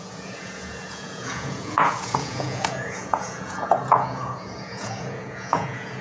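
Hands kneading dough in a glass mixing bowl, with about seven sharp ringing taps as the hand knocks against the glass. The loudest come about one and a half and three and a half seconds in.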